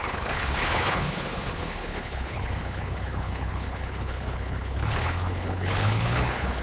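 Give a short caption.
A Sonalika DI 750 III tractor's diesel engine being started.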